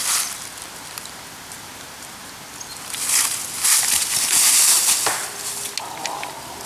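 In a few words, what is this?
footsteps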